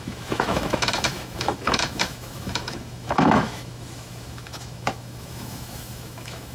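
Clicks and light knocks of tools and a clay slab being handled on a wooden work table, with one louder thump about three and a half seconds in.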